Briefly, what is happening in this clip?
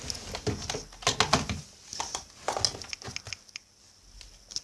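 Irregular light taps and rustling handling noise from fingers typing on a tablet's touchscreen keyboard, with quieter gaps in between.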